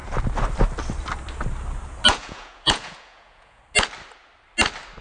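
Low rumbling movement noise and small clicks as the shooter moves between positions. Then a Beretta 92 9mm pistol fires four shots at uneven spacing, about half a second to a second apart, starting a little past two seconds in.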